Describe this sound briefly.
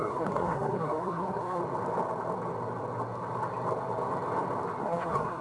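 Old Chevy pickup truck with a camper driving up a rough mountain track, heard from inside the cab: a steady engine drone under loud road rumble.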